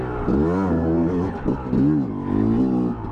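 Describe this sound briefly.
2005 Yamaha YZ250 two-stroke single-cylinder dirt bike engine revving up and down over and over under changing throttle on rough trail, with scattered knocks from the bike over rocks.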